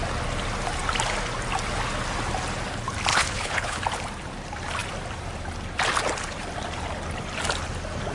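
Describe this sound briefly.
Swimming-pool water lapping and splashing.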